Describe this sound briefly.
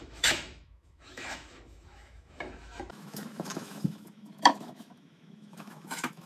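Hand tools working wood: short scraping strokes of a chisel paring a dovetail joint.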